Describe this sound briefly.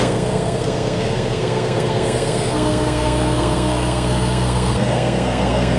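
Skid-steer loader's engine running steadily while it moves pallets of blocks, its low hum stepping up and down in pitch several times as the load and throttle change.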